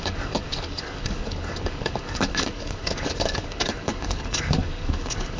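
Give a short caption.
A rubber-gloved hand rubbing and scraping a small metal model streetcar shell across a surface, working off old paint that the stripper has softened.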